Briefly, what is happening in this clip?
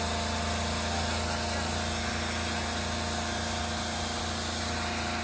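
Freshly overhauled 2007 MerCruiser 8.1 Horizon V8 gasoline inboard engine running steadily under way, heard through the open engine hatch.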